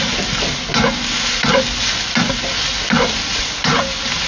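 Sliced onions and carrots sizzling in a wok, stirred with a wooden spatula that scrapes and knocks against the pan about every three-quarters of a second, about seven strokes over the steady sizzle.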